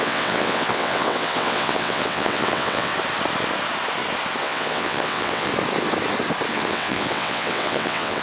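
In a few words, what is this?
wind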